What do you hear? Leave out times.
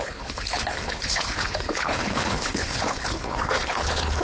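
Footsteps crunching along a frozen riverbank, with irregular crackles between the steps, over faint sloshing of water.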